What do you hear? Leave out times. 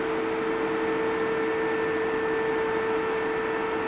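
EP2K electric locomotive starting off and moving slowly, its equipment giving a steady whine of several tones that shifts pitch a few times as it gets under way.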